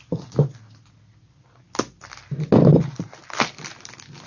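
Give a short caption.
Plastic mailer and packing tape crinkling and tearing as a heavily taped parcel is pulled open by hand, with several dull knocks as the package is handled.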